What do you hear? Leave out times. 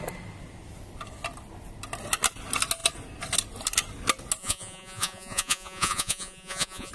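A 4-tonne EDA hand-lever ratchet cable puller (come-along) being pumped under load, its ratchet pawls clicking in a rapid, continuous series as the drum winds in the steel cable.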